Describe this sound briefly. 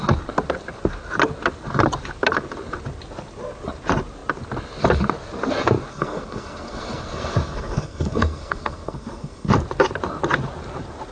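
Irregular plastic clicks, taps and rustling from a Nissan X-Trail's cabin air filter and its housing as the filter is pried out from behind the accelerator pedal, its lower edge worked free first.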